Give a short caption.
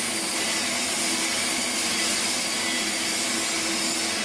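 TIG welding arc on a pipe joint.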